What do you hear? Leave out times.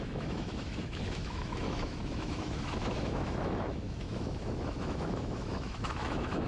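Wind buffeting the microphone of a mountain-bike camera on a fast descent, over a continuous rumble from the tyres running on snow and rough ground. Frequent small knocks and rattles come from the bike over the bumps.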